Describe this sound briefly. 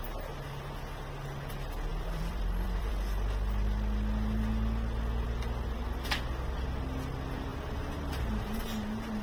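Diesel engine of an Alexander Dennis Enviro 500 MMC double-decker bus, heard from on board as the bus moves in traffic.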